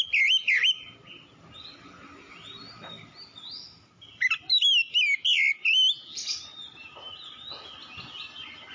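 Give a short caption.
Oriental magpie-robin singing.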